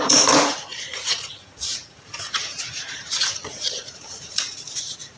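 Kraft cardstock box being handled and folded by hand: intermittent rustling and rubbing of stiff card, with a sharp tick about four and a half seconds in.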